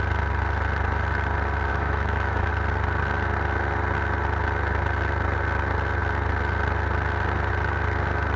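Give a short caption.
Powered-paraglider (paramotor) engine and propeller running steadily in flight, heard close up from the pilot's harness.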